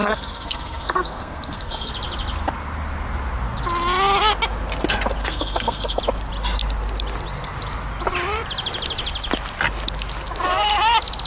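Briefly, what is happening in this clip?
Several chickens clucking and calling, with calls that slide up and down in pitch and quick high trills repeated throughout, and a few short sharp clicks.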